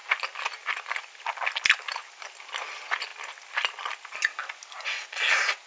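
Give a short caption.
Close-miked chewing and lip-smacking of mouthfuls of rice bibimbap, mixed with a plastic spoon scraping and clinking against a stoneware bowl.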